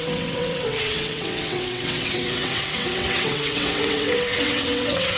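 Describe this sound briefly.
Diced chicken breast sizzling as it fries in hot vegetable oil in a nonstick pan, stirred with a silicone spatula.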